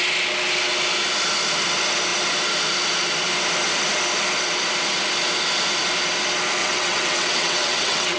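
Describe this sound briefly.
Bench disc sander running with a loud, steady motor hum while a small wooden part is pressed against the disc and ground to fit; the hum's tone shifts as the part is pressed on and eased off.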